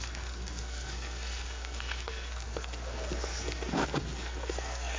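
Home camcorder sound on a ski slope: a steady low hum and faint hiss, a few light clicks, and two sharp thumps about four seconds in, the loudest sounds here.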